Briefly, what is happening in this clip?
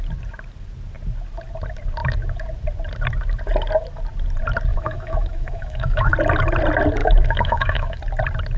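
Muffled water rushing and sloshing against an underwater GoPro housing mounted beneath a moving kayak, over a steady low rumble.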